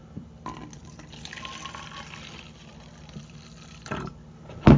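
Energy drink poured from a plastic shaker cup into a glass bottle: a soft, steady trickle of liquid filling the bottle for about three seconds. A single sharp knock near the end.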